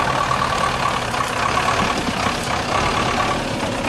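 GAZ-66 army truck's engine running steadily at low speed as the truck crawls past through snow and brush.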